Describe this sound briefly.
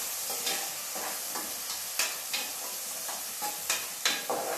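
Sliced onions sizzling in hot oil and ghee in an aluminium pressure cooker as they are sautéed towards brown, with a steel ladle scraping and tapping against the pot while stirring.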